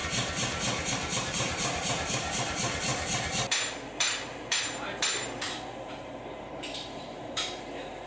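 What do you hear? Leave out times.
Hammering hot steel on an anvil while forging the eye of a hewing axe.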